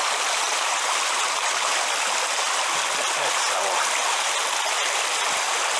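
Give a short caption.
Steady rushing of a shallow river current flowing over rocks and riffles.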